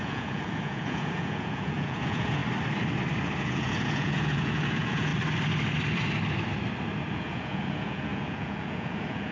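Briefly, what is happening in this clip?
Pakistan Railways AGE-30 diesel-electric locomotive running with a passenger train rolling along the track: a steady deep engine rumble mixed with wheel and rail noise.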